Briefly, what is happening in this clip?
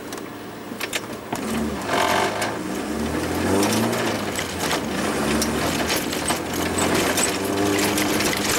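Vauxhall Nova 1.3SR rally car's four-cylinder engine heard from inside the cabin, running at low speed with a steady note.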